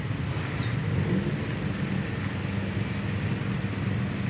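Road traffic: a vehicle engine running steadily as a low rumble, a little louder about a second in.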